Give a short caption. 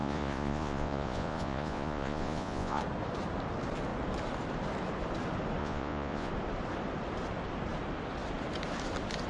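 Steady wash of surf breaking on a sandy beach, mixed with wind on the microphone.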